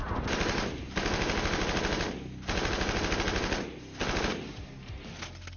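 PKM belt-fed 7.62x54R machine gun firing full-auto bursts of about a second each, with short pauses between them. The fire stops about four and a half seconds in.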